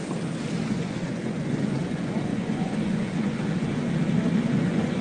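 A boat breaking through river ice, with broken ice floes and water churning and grinding steadily along the hull.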